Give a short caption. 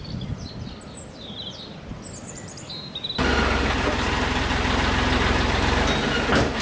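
Birds chirping over a quiet background.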